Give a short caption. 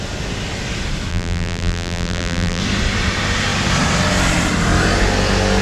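A motor vehicle passing.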